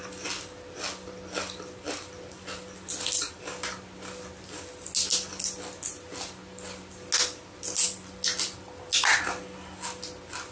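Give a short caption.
Close-up eating sounds of cooked sea crab: shell being cracked and picked apart by hand.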